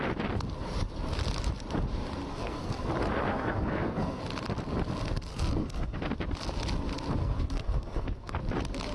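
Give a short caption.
Cyclone-force wind blowing hard across the microphone in uneven gusts, with no letup.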